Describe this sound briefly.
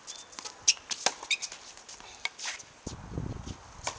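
Scattered sharp knocks of tennis balls bouncing on the hard court and being struck with rackets.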